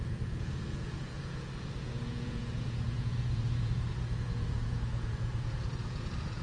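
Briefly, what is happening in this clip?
Diesel engine of a Freightliner Columbia semi-truck running, its low note swelling and easing off several times.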